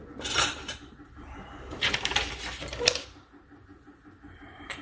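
Hand-tool handling on a workbench: rustling and clattering as metal pliers are taken off a cable and put down, with a sharp click about three seconds in and another near the end.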